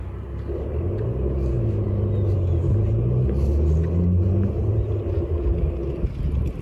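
A car driving past: engine and tyre rumble building to a peak about halfway through, then fading.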